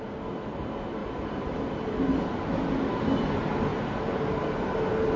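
Indian Railways WAP-7 electric locomotive and its coaches rolling slowly past along a platform: a steady rumble of wheels and machinery that builds gradually as the engine comes alongside. A held droning hum rises over it now and then, most strongly near the end.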